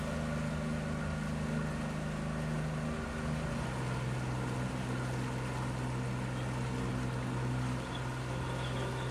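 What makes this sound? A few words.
engine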